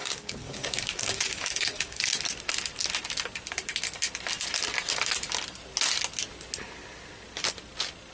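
Crinkling and crackling of a Pocky stick snack's plastic inner bag being handled and torn open, in a dense run of small crackles with one sharp louder crack about two-thirds of the way through, thinning to a few scattered crackles near the end.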